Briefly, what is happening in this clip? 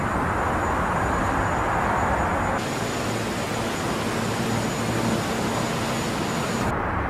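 A steady, even roar like distant traffic or aircraft, with a thin high steady whine over most of it.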